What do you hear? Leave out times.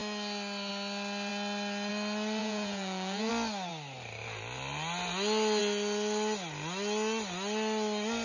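Husqvarna two-stroke chainsaw running at full throttle while cutting through a fallen spruce trunk. The engine note sags and recovers several times as the chain bogs under load in the cut.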